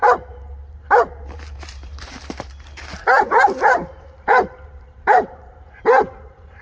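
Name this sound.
dog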